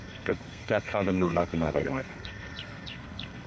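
A man speaking in short phrases, then a pause in which faint, short, falling high chirps repeat about three times a second.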